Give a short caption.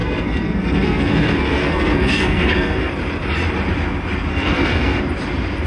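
Vossloh G 1206 diesel-hydraulic shunting locomotive rolling slowly over the station tracks, its diesel engine running with a low steady drone and its wheels clicking and squealing now and then on the rails and points.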